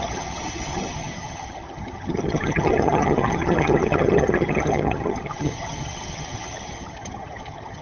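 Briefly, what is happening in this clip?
Scuba diver breathing through a regulator underwater, about six breaths: each a short hiss on the inhale.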